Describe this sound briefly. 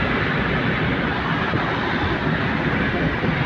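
Steady rushing road noise from inside a moving car.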